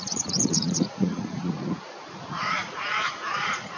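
Superb fairy-wren singing a fast, high reeling trill for about the first second, over a low rumble of wind buffeting the microphone. In the second half, a lower call is repeated three or four times by another animal.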